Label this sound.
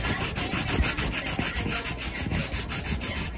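pencil on paper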